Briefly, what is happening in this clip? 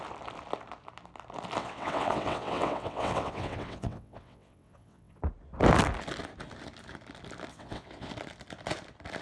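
Clear plastic sock packaging crinkling and crackling as it is handled and opened by hand.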